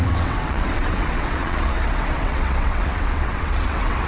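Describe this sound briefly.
Urban road traffic: a steady rumble of passing cars and buses, with engine hum that swells and fades a couple of times and a faint rising whine early on.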